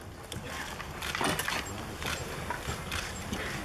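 Press photographers' camera shutters clicking irregularly, several in quick succession, the loudest cluster about one and a half seconds in.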